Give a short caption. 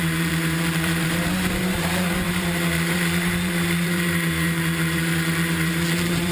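Tricopter's electric motors and propellers running with a steady, loud hum, heard from the GoPro mounted on the craft.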